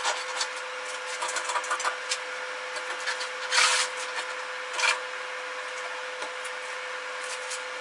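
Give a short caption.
Sheet-steel door bottom patch panel scraping and rubbing against the truck door shell in short bursts as it is shifted and fitted by hand, over a steady hum.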